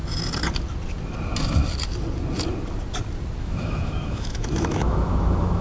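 Scissors cutting carbon fiber twill cloth: a run of crisp snips and longer cuts through the woven fibre, ending about four and a half seconds in.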